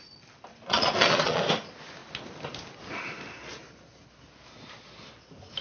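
Workshop handling noise: a rough scraping rustle lasting under a second near the start, fainter rubbing after it, and a light click near the end.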